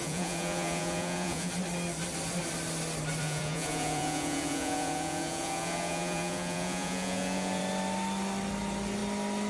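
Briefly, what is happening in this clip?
In-car sound of a Hyundai i30 N TCR race car's turbocharged 2.0-litre four-cylinder, pulling hard and climbing in pitch through the upper gears with a few gear changes.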